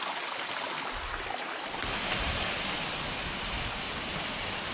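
Steady rush of flowing water from a mountain stream or waterfall. A click about two seconds in, after which the rush is a little louder and fuller.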